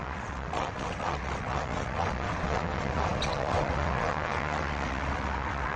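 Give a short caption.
Hand pruning saw cutting through a fallen tree branch.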